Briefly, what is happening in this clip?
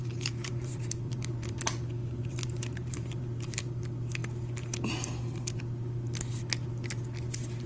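Heavy steel padlock, fitted with a Schlage Everest KIK cylinder, being handled: irregular small metallic clicks and clinks of the body and shackle.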